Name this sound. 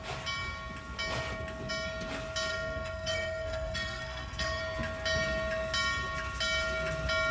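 bell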